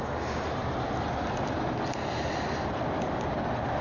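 Steady low rumble of road traffic from a nearby elevated highway bridge, with a single faint click about two seconds in.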